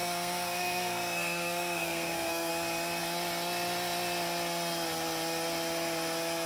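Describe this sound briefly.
Two-stroke chainsaw running at full throttle under load, ripping lengthwise through a large log in a chainsaw mill.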